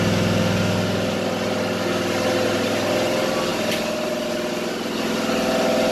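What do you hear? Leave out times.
Ariens zero-turn mower's 23 hp V-twin engine running steadily.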